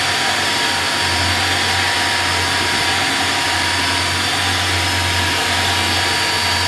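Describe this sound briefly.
DeWalt cordless drill running steadily as it bores holes into a kitchen door panel, with a steady motor whine.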